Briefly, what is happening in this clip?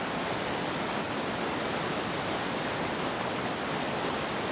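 Whitewater river rapids rushing steadily, a constant dense noise of churning water.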